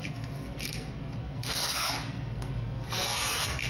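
Rotary cutter blade rolling through cotton fabric against an acrylic ruler on a cutting mat, two long cutting strokes about a second apart, the second a little longer.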